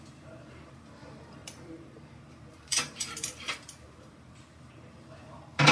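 Air fryer basket and metal tongs: a few sharp clicks and knocks about three seconds in as the food in the pulled-out basket is turned over at the flip pause. A louder clatter follows near the end.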